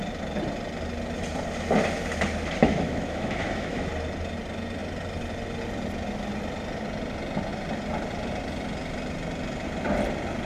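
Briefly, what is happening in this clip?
Diesel engine of an excavator working in the riverbed, running steadily.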